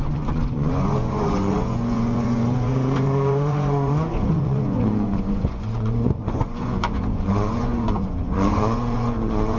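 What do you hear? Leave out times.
Volvo car's engine heard from inside the cabin, driven hard, its pitch rising and falling again and again with throttle and gear changes, with scattered short knocks and rattles.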